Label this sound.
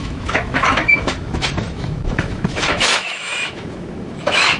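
floor jack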